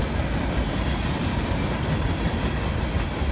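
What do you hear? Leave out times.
A long freight train's cars rolling past close by: a steady loud rumble of steel wheels on rail, with repeated clacking of the wheels over the rail joints.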